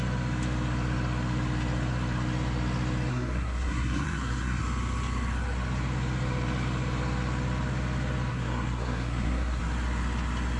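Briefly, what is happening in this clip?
Zetor tractor's diesel engine running steadily under load while pulling a plough, heard from inside the cab.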